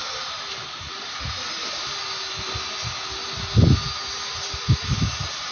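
Steady hiss, with a few low thumps, the loudest about four seconds in and another about five seconds in.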